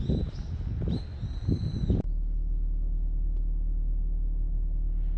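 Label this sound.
bird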